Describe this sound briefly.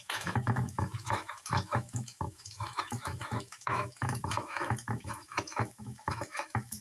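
A spoon scraping and turning small fish in a frying pan of hot oil, the oil sizzling under it.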